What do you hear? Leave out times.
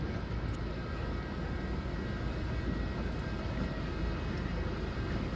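Miniature ride-on train running slowly toward the platform: a low, steady, engine-like rumble.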